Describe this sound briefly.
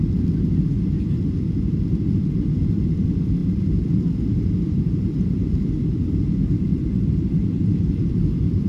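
Steady low rumble inside the cabin of a Boeing 737 airliner in flight: jet engine and airflow noise.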